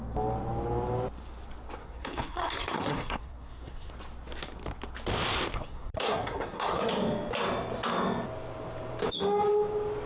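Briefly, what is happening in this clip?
An irregular run of clinks, knocks and clatter.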